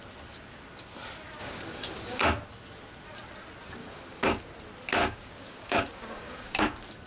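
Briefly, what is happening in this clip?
A heavy knife chopping pieces of a large goonch catfish on a wooden log chopping block.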